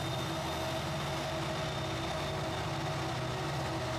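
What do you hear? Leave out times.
Norfolk Southern diesel locomotives passing close by, engines working under load as the westbound train climbs the grade.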